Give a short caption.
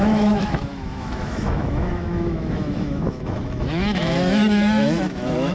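Motocross dirt bike engine heard close up from on board, revving up and down with the throttle so that its pitch rises and falls again and again.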